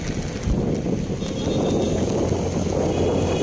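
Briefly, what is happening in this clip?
Street traffic heard from a moving motorcycle: engines running.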